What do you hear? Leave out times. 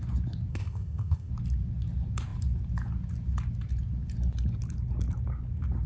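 A dog chewing a thin rawhide-style chicken chew stick: irregular small crunches and clicks of teeth working the chew.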